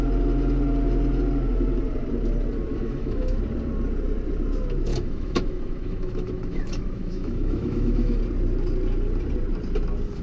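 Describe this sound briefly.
Tractor engine running under way, heard from inside the cab.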